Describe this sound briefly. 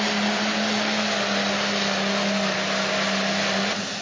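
Pro Stock pulling tractor's turbocharged diesel engine running flat out under load as it drags a weight-transfer sled.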